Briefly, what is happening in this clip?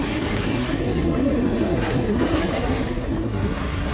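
Wind rushing over the camera microphone and skis running over packed snow on a fast downhill run: a steady, loud, rushing rumble.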